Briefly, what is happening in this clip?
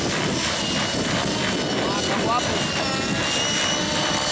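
Radio-controlled model helicopters flying, their engines and rotors making a steady high-pitched whine that bends up and down in pitch as they manoeuvre.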